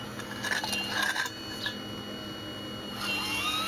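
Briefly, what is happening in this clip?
RC scale model Hitachi 870 excavator's motors whining steadily.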